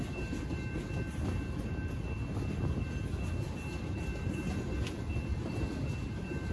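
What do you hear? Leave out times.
Tank cars rolling slowly through a grade crossing, their steel wheels rumbling and clicking over the rails. A steady ringing from the crossing's warning bell sounds throughout.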